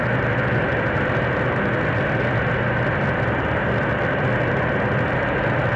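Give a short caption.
Nuri third-stage 7-tonne-class liquid rocket engine firing steadily in an altitude-simulation test stand during a long-duration hot-fire test. It is a loud, even rushing noise with a low steady hum underneath, holding constant without any change.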